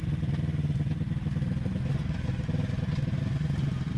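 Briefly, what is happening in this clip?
Off-road vehicle engine running steadily close by, a loud even hum with no revving.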